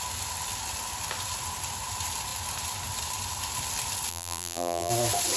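Diced vegetables stir-frying in a hot wok over a gas flame, sizzling steadily. The sizzle grows louder and hissier about four and a half seconds in.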